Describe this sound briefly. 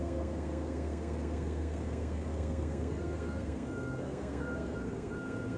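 Wheel loader's diesel engine running steadily.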